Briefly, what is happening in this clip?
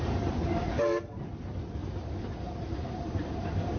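Bagnall 0-4-0 saddle-tank steam locomotive running slowly on narrow-gauge track as it comes in to stop, heard from the footplate: a steady rumble and rattle of wheels and motion.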